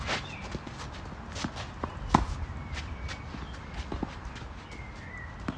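Tennis rally on a clay court: a series of sharp pops from racket strings striking the ball and the ball bouncing, about one a second, the loudest about two seconds in, with footsteps scuffing on the clay between shots.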